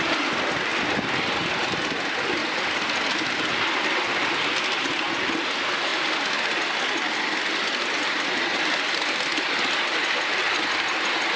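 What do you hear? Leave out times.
Ride-on miniature live-steam locomotive running along the track: a steady loud hiss and rumble of steam and wheels on the rails.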